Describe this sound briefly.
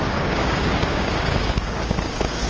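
Motorcycle riding along a gravel road: steady wind rush and buffeting on the microphone, with engine and tyre noise underneath, swelling and easing with speed.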